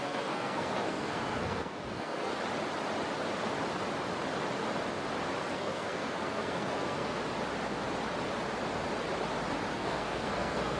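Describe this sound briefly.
Whitewater rapids rushing over and around boulders, a loud, steady wash of churning water.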